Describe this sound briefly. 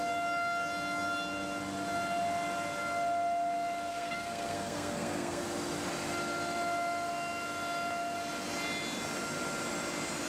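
CNC router spindle carving MDF cabinet door panels: a steady whine of several tones over the hiss of the cutter in the board. The tones shift a little in pitch and come and go as the cutter moves.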